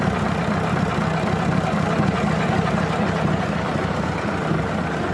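Multi-cylinder diesel engine running steadily, heard up close over its inline injection pump.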